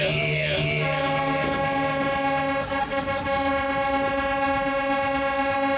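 A long, steady horn-like chord played over a fairground ride's sound system, coming in about a second in and cutting off suddenly at the end. Before it, a wavering siren-like tone rises and falls about twice a second.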